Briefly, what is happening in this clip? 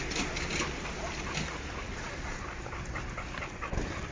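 Chow chows on leash making faint dog sounds over a steady background hiss and low rumble, with a few light clicks.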